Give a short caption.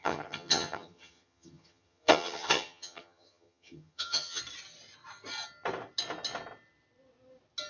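Metal utensils clinking against a pot and plate in several short bursts, with brief ringing after the knocks, as boiled gram-flour dumplings are lifted out onto a plate.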